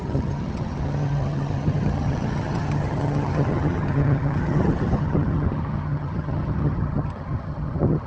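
Street traffic noise heard while riding an e-scooter, with wind rumbling on the microphone. A low steady hum runs from about half a second to three seconds in.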